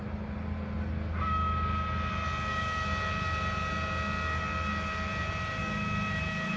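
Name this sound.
train horn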